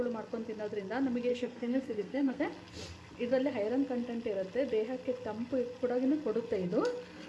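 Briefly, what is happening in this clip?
A metal spoon stirring and scraping sprouted horse gram in an aluminium pot while it sizzles on the heat.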